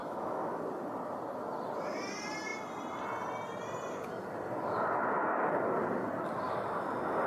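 Boeing 737 jet airliner passing overhead on approach, a steady rushing engine noise that swells to its loudest about five seconds in. A few high, wavering calls sound over it about two seconds in.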